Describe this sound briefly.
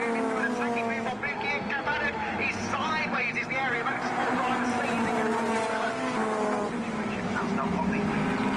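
A pack of Honda Civic race cars passing at racing speed, several engines revving hard at once, their pitch falling and rising as they brake, change gear and pull away.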